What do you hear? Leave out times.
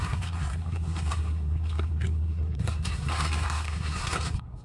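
Food wrappers and packets crinkling and tearing in bursts, with crunchy chewing of fast food, over a steady low hum inside a car.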